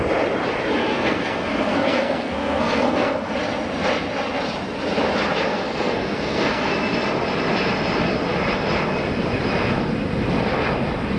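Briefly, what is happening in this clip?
Jet engine noise from Boeing 737 airliners climbing out after takeoff.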